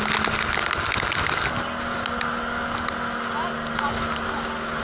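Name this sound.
boat engine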